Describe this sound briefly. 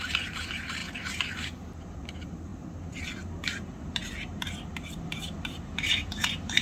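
A tiny spoon stirring a creamy mixture in a small metal bowl.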